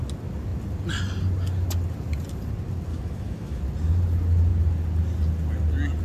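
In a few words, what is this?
motor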